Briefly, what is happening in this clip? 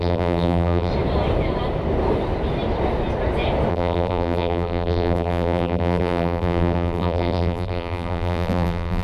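Running noise of a JR 223 series electric train at speed, heard from inside the car: a steady rumble with clicks from the rails as it crosses a steel truss bridge.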